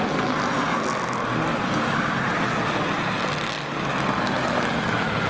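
Street stock race car engines running hard at speed as several cars lap the oval together, a steady loud engine noise that dips slightly about three and a half seconds in.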